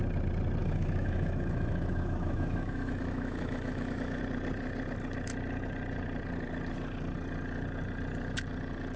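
Boat outboard motor running steadily at low speed. Its hum shifts slightly in pitch and level about two and a half seconds in, and two short clicks come near the middle and near the end.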